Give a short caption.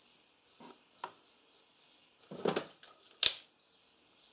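Small electric screwdriver driving screws back into a small-engine carburetor during reassembly.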